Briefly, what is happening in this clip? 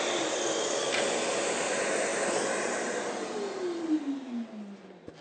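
Festool Kapex KS 60 sliding mitre saw, fitted with a laminate blade, starting suddenly and cutting through Formica-faced chipboard.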